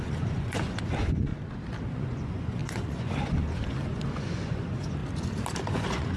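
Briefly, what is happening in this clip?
Handling noise while cauliflower leaves are handled.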